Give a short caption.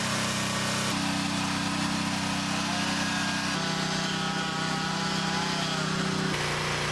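Pressure washer running and spraying: a steady machine hum under a broad hiss of spray.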